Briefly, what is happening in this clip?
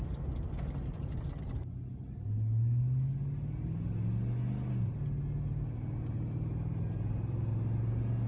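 A 5.3L V8 pickup exhaust through a Cherry Bomb Glasspack, heard inside the cab under acceleration: the engine note climbs.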